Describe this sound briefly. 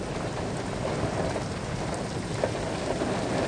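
Heavy rain pouring down steadily onto flooded pavement.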